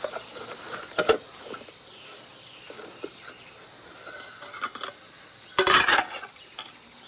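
Steady chirring of crickets, with a couple of soft clicks and one short, louder clatter about five and a half seconds in as a covered dish is handled and checked.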